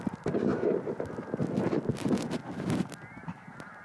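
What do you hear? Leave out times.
Birds calling steadily in the background.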